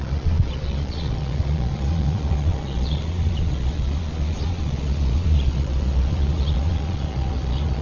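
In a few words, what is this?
bird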